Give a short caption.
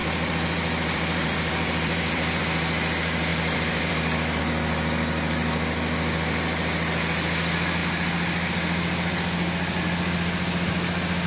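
Large Hata Iron Works band sawmill running, its blade ripping lengthwise through a dry tamarind log: a steady loud machine drone with a constant low hum under the hiss of the cut.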